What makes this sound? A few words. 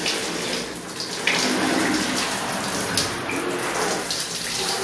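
running water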